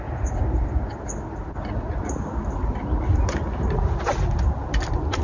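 Wind rumbling on the microphone, with several faint sharp clicks in the second half.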